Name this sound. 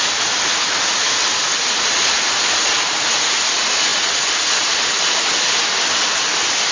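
welding arc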